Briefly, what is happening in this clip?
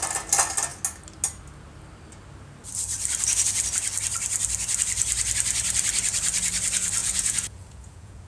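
Handheld rotary tool with a small sanding drum whining at high speed against cast aluminium.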